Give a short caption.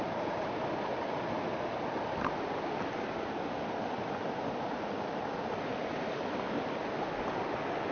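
Steady rushing of a flowing creek.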